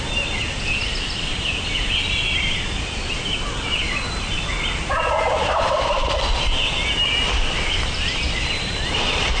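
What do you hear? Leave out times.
Rio Grande wild turkeys gobbling a few times.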